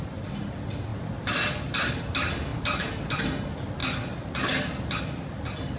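A pitbull chewing raw meat in a stainless steel bowl: a run of short, crunchy chews about two to three a second, starting about one and a half seconds in.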